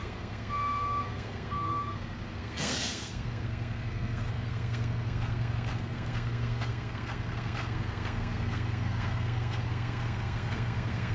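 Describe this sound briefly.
Peterbilt two-axle roll-off truck with a Cummins diesel running steadily while backing up.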